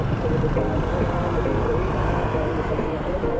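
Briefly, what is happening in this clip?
Motorcycle riding through congested traffic: engines and road noise from the surrounding vehicles, with a couple of brief horn toots.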